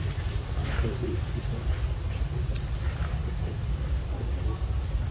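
Steady high-pitched drone of a forest insect chorus, over a low rumble.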